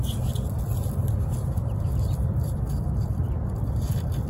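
Steady low rumble of wind on the microphone, with faint rustling and ticking from string being knotted onto a plastic crate.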